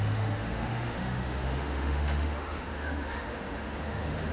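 Steady low rumbling background noise with a deep hum that shifts in pitch, and a few faint clicks.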